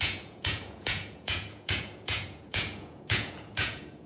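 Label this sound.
cleaver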